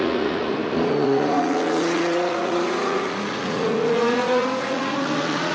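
Porsche 917 racing car's flat-12 engine under hard acceleration. Its pitch drops abruptly about a second in, then climbs steadily for the rest.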